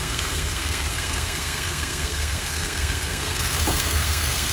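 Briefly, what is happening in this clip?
Chicken strips and vegetables sizzling as they stir-fry in oil in a nonstick pan.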